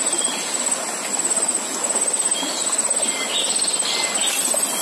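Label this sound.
insect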